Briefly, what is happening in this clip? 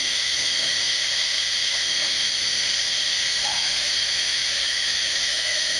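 Steady hiss of helium gas flowing from a pressurised tank through the fill line into a high-altitude balloon as it is inflated.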